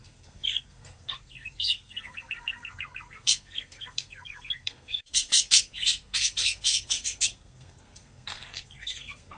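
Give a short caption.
Budgerigars chattering and warbling, with a run of short chirps and soft trills.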